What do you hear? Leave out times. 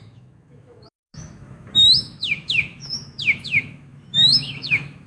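A cucak keling songbird singing learned female oriental magpie-robin calls.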